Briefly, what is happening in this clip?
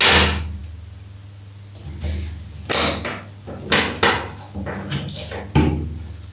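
The plastic body and lance of a disassembled Nilfisk G3 pressure-washer spray gun being handled and set down on a tabletop. About eight sharp knocks and thunks come at irregular intervals.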